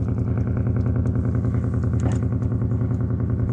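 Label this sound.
boat engine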